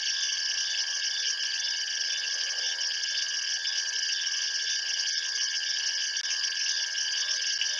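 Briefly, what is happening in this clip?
Steady night chorus of insects, several high trilling layers on top of each other.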